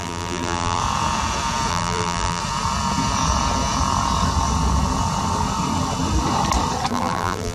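Nikon P900 camera's zoom lens motor whirring steadily as the lens zooms in, with one sharp click about two-thirds of the way through. The whir stops briefly and starts again near the end.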